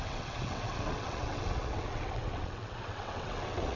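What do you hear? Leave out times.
Steady rushing of fire hose water streams over a low running-engine rumble from fire pumps, with wind buffeting the microphone.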